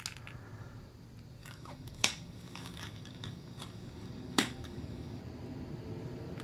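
Light clicks and rattles of hollow plastic toy eggs and candy being handled, with two sharper plastic clicks about two and four seconds in.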